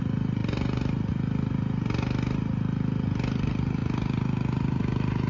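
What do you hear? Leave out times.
MachPro MP-S300 tracked mini skid steer loader's engine running steadily as the machine drives and turns.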